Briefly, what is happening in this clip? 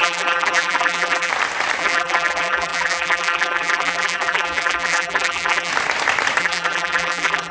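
An audience applauding steadily, many people clapping together.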